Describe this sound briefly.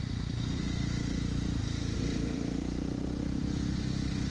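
Supermoto motorcycle engine running under load through wheelies, its pitch rising and falling with the throttle.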